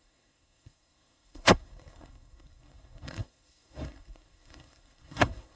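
Fingers tapping on a tablet's touchscreen, picked up as four sharp thumps, the first and loudest about one and a half seconds in.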